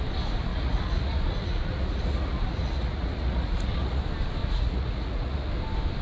Makung Airport, Penghu County - In the airport lobby
In the airport lobby
Husi Township, Magong Airport (MZG), 23 October 2014, ~19:00